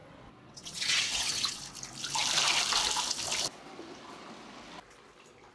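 Liquid poured into a plastic tub over metal engine casings, splashing loudly for about three seconds with a short dip in the middle, then dropping to a quiet trickle and drips.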